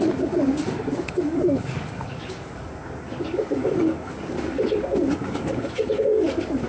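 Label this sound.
pigeon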